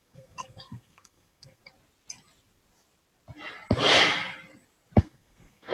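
A person exhaling twice, two long breaths out about two seconds apart, with a sharp click just before the first and another between them; faint small clicks before.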